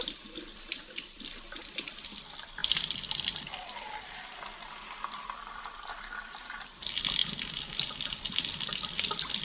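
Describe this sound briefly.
Kitchen tap water running over and through a Dyson Micro 1.5kg vacuum's filter held under the stream, splashing into the sink.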